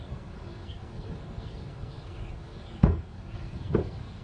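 Two sharp knocks about a second apart, the first louder, over a steady low rumble.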